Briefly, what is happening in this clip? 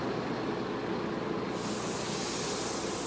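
Motor vehicle running, a steady rumble of engine and road noise.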